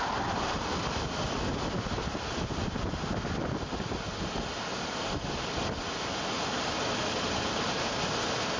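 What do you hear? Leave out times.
Wind rushing over the microphone, mixed with road noise from a slowly moving car.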